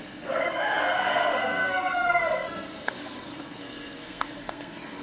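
A loud animal call, like a rooster's crow, about two seconds long, starting about half a second in and falling away at its end. A few light clicks of the flip phone's keypad buttons follow near the end.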